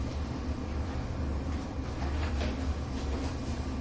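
Steady low room hum, with a few faint short scratches of chalk on a blackboard in the first part.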